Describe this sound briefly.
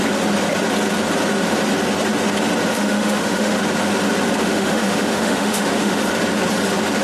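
Chopped onion and chilli sizzling in oil in a kadai while a spatula stirs and scrapes.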